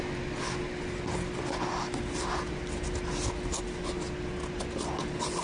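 Corrugated cardboard of a handmade mask scraping and crinkling under the fingers as it is handled and bent, in faint scattered scratches and light clicks over a steady low hum.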